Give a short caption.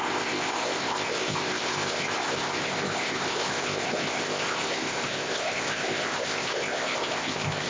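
Steady trickling of running water, as from a small stream.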